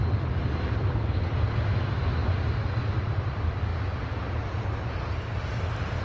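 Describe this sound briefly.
Twin jet engines of a Boeing 767-300ER freighter at takeoff thrust during its takeoff roll.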